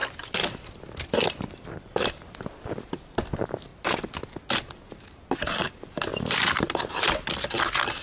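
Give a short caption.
Footsteps crunching and squeaking in deep, frozen snow.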